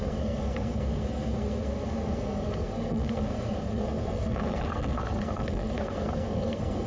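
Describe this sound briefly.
Steady low rumble of a car driving along, engine and tyre road noise picked up by a windscreen dashcam, with a few faint short clicks and blips.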